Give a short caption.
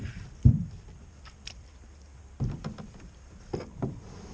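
Irregular knocks and thumps on a canoe hull as the canoe is handled.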